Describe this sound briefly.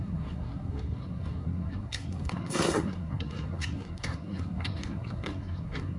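Close-miked eating sounds of a person chewing mapo tofu with rice: many small wet clicks and smacks.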